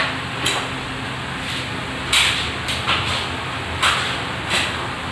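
Handling noise: several short scrapes and knocks from a metal stepladder being climbed and a light tube being handled, over a steady low hum.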